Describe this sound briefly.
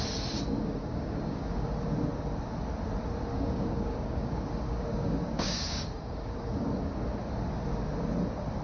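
Powder coating booth with a Wagner powder spray gun in use: a steady rush of air from the gun and the booth's extraction.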